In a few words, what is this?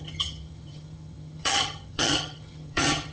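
hammer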